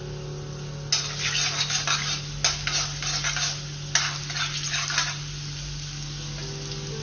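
Chopped garlic sizzling in hot oil in an iron wok on high flame, while a metal slotted spatula stirs and scrapes it in a run of quick strokes from about a second in to about five seconds in. A steady low hum runs underneath.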